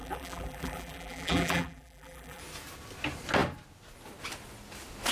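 Wooden cabinet doors in a travel trailer being swung and shut by hand. There is a loud double knock a little over a second in and another sharp knock about two seconds later, with lighter clicks of the doors and catches near the end.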